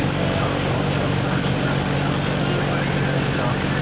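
Steady indoor-arena background: a constant low hum with indistinct voices in the background.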